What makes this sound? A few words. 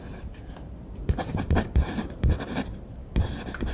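pen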